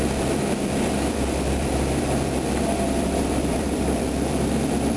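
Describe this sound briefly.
C-130 Hercules' four turboprop engines at takeoff power, heard from inside the cockpit: a loud, steady propeller drone with a deep hum through the takeoff roll, liftoff and banking climb.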